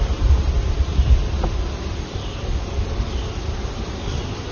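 An insect's steady high-pitched trill over a low rumble on the microphone, with one light click of a metal hive tool against the wooden hive frames about one and a half seconds in.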